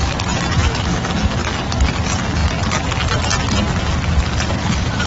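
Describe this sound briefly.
Footsteps at a steady walking pace, with scattered small clicks and a steady low hum underneath.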